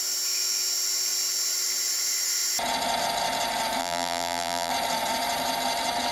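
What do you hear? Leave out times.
Mini metal lathe running.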